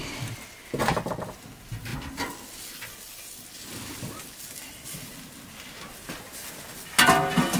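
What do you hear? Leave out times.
Metal cookware being handled: a metal pan and trays clattering and scraping.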